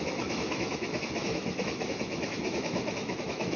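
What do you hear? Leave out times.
Bulleid rebuilt West Country class three-cylinder steam locomotive 34046 'Braunton' working hard uphill, its exhaust beating steadily.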